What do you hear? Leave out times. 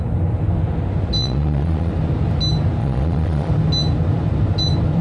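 Skutt GlassMaster kiln controller keypad beeping as keys are pressed to enter a firing schedule.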